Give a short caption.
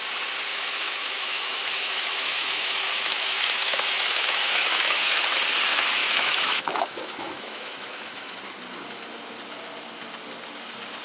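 N-scale model train of the Tokyo Metro 10000 series running on its track: a steady whirring motor and a rattle of wheels on the rails.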